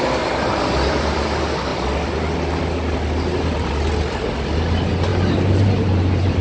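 Street traffic noise from cars, buses and trucks. A low rumble comes in about a second in and eases off near the end.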